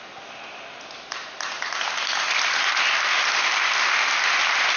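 Audience applause: after a brief hush it starts about one and a half seconds in and builds to a steady clapping.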